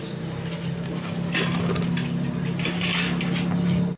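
Light metallic clinks and rattles of parts being handled and fitted on a Honda Vario 110 scooter, over a steady low hum.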